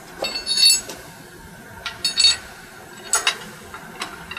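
Light metallic clinks and short ringing taps, about half a dozen spread over a few seconds, as a metal belt tensioner bracket is handled and fitted against an LS V8 engine's cylinder head.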